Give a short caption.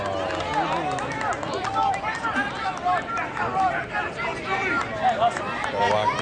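Many overlapping voices of softball players and spectators talking and calling out together, with no single clear speaker.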